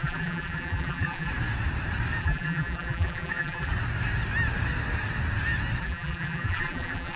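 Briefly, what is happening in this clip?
A large flock of snow geese calling continuously: a dense, steady din of many overlapping high honks.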